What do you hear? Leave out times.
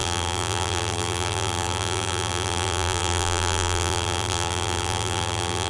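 A steady mechanical hum with an even hiss over it, unchanging, with no separate events.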